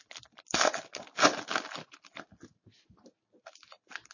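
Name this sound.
foil card pack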